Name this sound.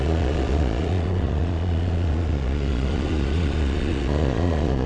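ATV engine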